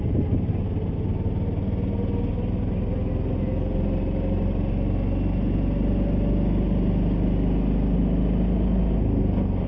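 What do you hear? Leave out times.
Engine of the road vehicle carrying the recorder, rising slowly in pitch as it gathers speed.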